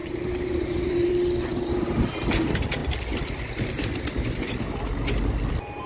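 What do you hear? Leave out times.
Train passing over a level crossing.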